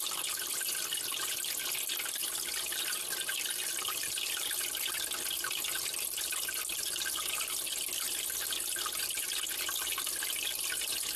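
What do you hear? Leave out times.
Steady trickling and bubbling of aquarium water, an even hiss dense with fine splashes.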